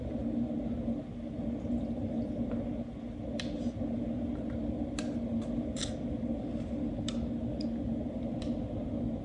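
Steady low hum of reef aquarium pumps, with a handful of short, sharp clicks scattered through the middle and latter part.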